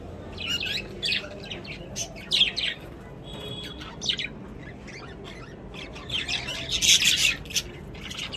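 Budgerigars chirping and squawking in short, scattered high calls, busiest and loudest about six and a half to seven and a half seconds in.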